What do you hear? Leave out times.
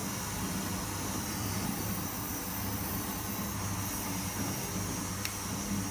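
HCD-2A bottle flame treatment machine running with a steady hum and a constant hiss.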